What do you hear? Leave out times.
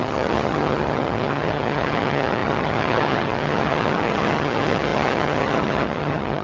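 Ocean surf washing on the beach, mixed with wind buffeting the microphone: a loud, steady rush.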